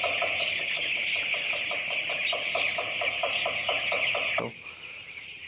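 Dense chorus of thousands of eight-day-old broiler chicks peeping in a poultry shed, with a rapid regular pulse of about four or five strokes a second underneath. About three-quarters of the way through, the pulse stops and the peeping drops suddenly to a quieter level.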